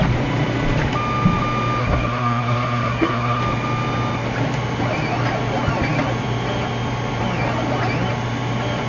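Prusa i3-style desktop 3D printer printing: its stepper motors whine in short steady tones, then in repeated rising-and-falling sweeps from about halfway as the print head moves, over a steady low hum.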